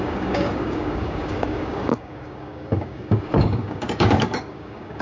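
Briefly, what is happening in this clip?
A steady background rumble.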